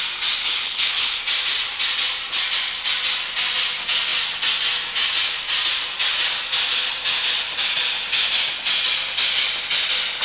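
Steam locomotive working steadily: an even beat of exhaust chuffs, about two to three a second, over a constant hiss of steam.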